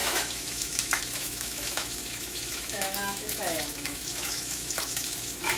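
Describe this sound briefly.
Bacon sizzling in a frying pan, a steady hiss, while being turned with a spatula.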